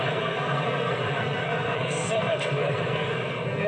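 Steady background rumble with faint, indistinct voices.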